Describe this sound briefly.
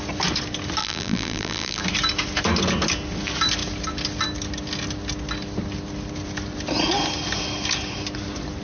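Metal parts clinking and knocking now and then as a forklift's inching lever and its pin are fitted by hand to the brake pedal linkage.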